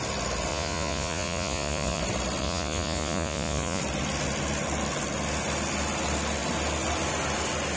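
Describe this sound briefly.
Diesel engine of a Belarus tractor running under load as it hauls a sugarcane-laden trolley up a slope.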